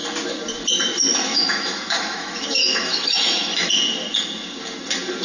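Sports shoes squeaking on a sports-hall floor: several short, high chirps over the hall's steady background murmur, with a few sharp ticks among them.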